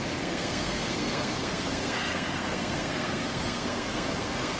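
Steady rushing noise from an automated brake-disc spray-painting booth, with a brief faint higher sound about one and a half seconds in.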